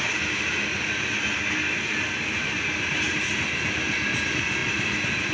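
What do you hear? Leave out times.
Loaded coal cars of a freight train rolling past: a loud, steady noise of steel wheels running on the rails.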